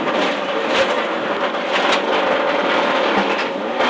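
Rally car's engine heard from inside the cockpit, running under power at steady revs over road and tyre noise, with three sharp cracks about a second or two apart.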